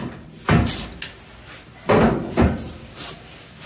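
Lower front access panel of a clothes dryer being pried loose and pulled off: a thump, a sharp click of a clip letting go, then two louder clunks of the panel coming free.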